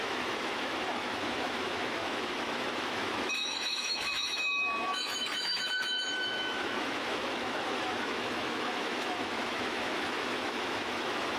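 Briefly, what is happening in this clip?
Steady rush of flowing water.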